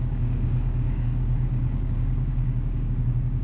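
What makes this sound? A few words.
fire truck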